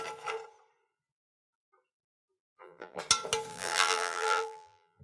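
A metal spoon scraping and clinking against a cast-iron skillet as it scoops up the butter-wine pan sauce, the pan ringing faintly under the strokes. There is a short burst at the start and a longer run of scrapes and clinks from about three seconds in.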